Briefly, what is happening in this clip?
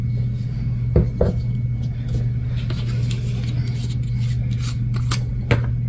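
Scattered small clicks and taps of plastic paint squeeze bottles and their caps being handled and set down on a wooden table.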